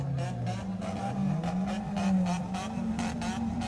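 Modified Maruti Suzuki Swift's engine and exhaust running at low speed as the car creeps past close by, the note rising a little, with a rapid, regular crackle over it.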